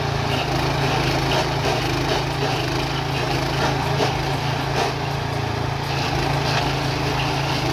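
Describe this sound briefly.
Walk-behind stump grinder with a DuroMax gas engine running steadily while its cutter wheel grinds into a tree stump, throwing wood chips and dirt.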